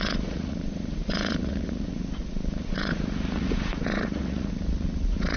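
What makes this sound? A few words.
cat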